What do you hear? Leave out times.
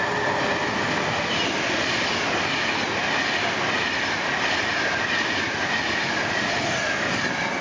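Class 390 Pendolino electric trains passing through at speed.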